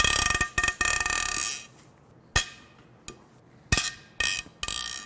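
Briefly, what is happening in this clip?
Cylinder head bolts on a Toyota 2GR-FE V6 being broken loose and backed out with a breaker bar and socket. The sound is a run of sharp metal clicks, knocks and clinks.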